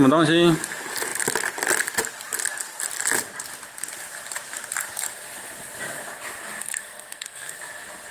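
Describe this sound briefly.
A cardboard LEGO advent calendar door being poked open and a small clear plastic parts bag crinkling as it is pulled out and handled, with irregular clicks and rustles.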